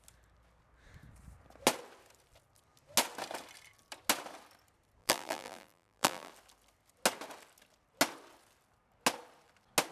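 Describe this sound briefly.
A garden rake hitting a flat-screen TV over and over, a dozen or so sharp blows with glass and plastic breaking.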